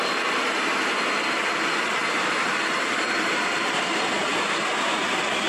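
Heavily loaded Nissan Quester tractor unit and low-bed trailer rolling past close by: steady engine running under the rush of many tyres on the road.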